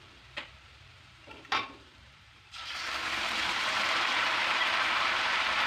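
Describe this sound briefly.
A metal spatula knocks against a wok a few times.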